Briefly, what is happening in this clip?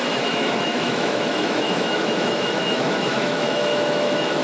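Industrial forge furnace running: a loud, steady roar with a high whine and a lower hum held throughout.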